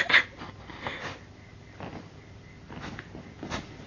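A corgi sniffing and snorting through its nose in short bursts: three quick loud ones at the start, then fainter single ones about once a second.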